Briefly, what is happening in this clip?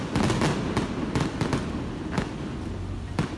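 Fireworks display.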